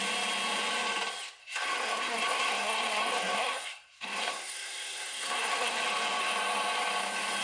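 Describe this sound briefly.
A small grinder with a sanding disc whining steadily as it grinds an aluminium wheel rim along a crack.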